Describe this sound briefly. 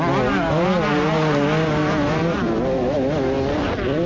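Motocross bike engines heard from a distance, their pitch wavering up and down.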